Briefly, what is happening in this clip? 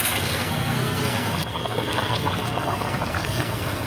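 Mutton and potato curry boiling hard in an open kadai, a steady bubbling with many small pops.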